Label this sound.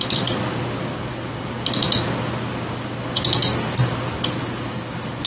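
computer mouse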